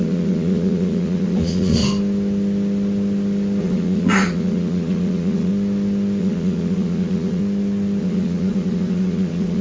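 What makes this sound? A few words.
street light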